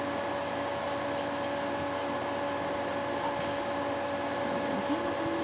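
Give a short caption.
Rustling and light clicking of a baby shirt being pulled and tugged onto a reborn doll, over a steady hum.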